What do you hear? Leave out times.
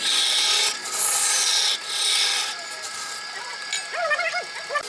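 A turning tool cutting into a large wooden spindle spinning on a wood lathe: a hissing, scraping rasp of wood being peeled away.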